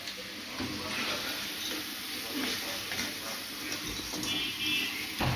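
Potato fries sizzling in hot oil in a steel kadai, with a perforated steel skimmer scraping and clicking against the pan as the fries are scooped out. A thud about five seconds in.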